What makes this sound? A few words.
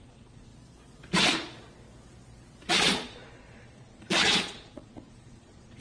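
sneeze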